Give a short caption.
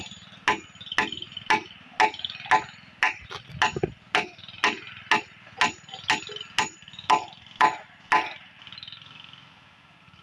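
Hammer driving nails to fix a brace in place: a quick run of about six blows, a short pause.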